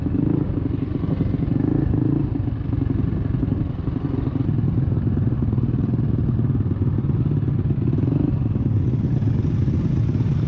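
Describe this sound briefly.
Trailmaster MB200 mini bike's built Predator 212cc Hemi single-cylinder four-stroke engine running steadily under load on a rough dirt trail, its pitch rising and falling a little with the throttle, with clatter from the bike over the rocky ground.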